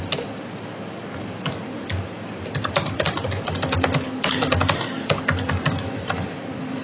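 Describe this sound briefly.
Typing on a computer keyboard.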